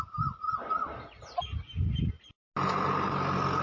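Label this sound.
engine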